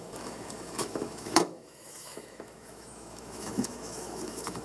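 Old rubber windshield seal being pulled out of a classic VW Beetle's window frame by hand, with scattered clicks and knocks. The sharpest knock comes about a second in.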